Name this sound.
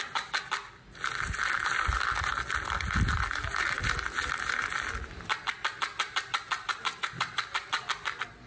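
candy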